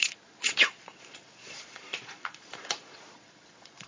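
Handling noise: two quick rustles in the first second, then scattered soft clicks and rustles, from a hand puppet being moved and a picture book being picked up.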